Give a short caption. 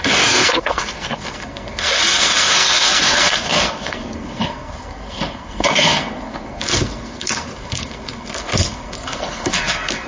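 Cordless drill-driver running in short repeated bursts, backing screws out of a shed's wooden cladding boards.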